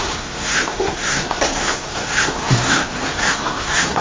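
Nylon paracord being pulled through a Turks head jig, the cord rubbing against itself and the board in a run of short, soft swishes, about two or three a second.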